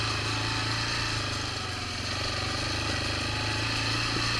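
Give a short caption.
Yamaha Raptor 350 quad's single-cylinder four-stroke engine running under light throttle on a slow trail ride, its revs rising and falling gently with no sharp changes.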